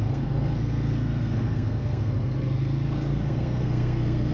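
An ATV engine running steadily under way at low speed, heard up close from the machine's own handlebars, with a constant low hum.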